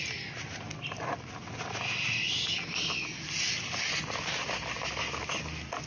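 Wet sand and grit sliding off a plastic toy dump truck's tipped bed into muddy water, with a sharp plastic clack near the end as the bed is dropped back down.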